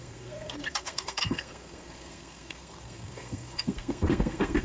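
Flour and onion batter fritters frying in shallow oil in a nonstick pan, a faint steady sizzle with scattered crackles. A few sharp clicks come about a second in, and a cluster of low knocks near the end.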